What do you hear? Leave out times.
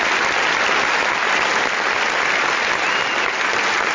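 A crowd applauding: dense, steady clapping.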